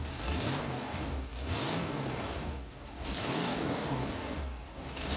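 1977 Chevy pickup's carbureted engine running, blipped up and back about four times, each rise bringing a burst of hiss. The engine has an exhaust leak that is not yet fixed.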